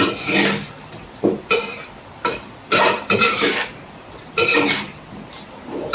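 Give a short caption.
A metal spatula scraping and knocking against a metal frying pan in irregular strokes, stirring pieces of chicken.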